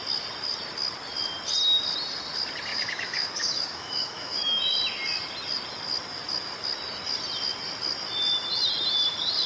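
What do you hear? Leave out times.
Steady, high-pitched insect trilling, like a cricket or cicada chorus, with birds chirping and whistling now and then.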